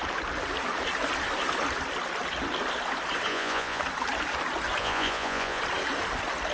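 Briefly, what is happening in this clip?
Small stream running steadily over a shallow gravel riffle.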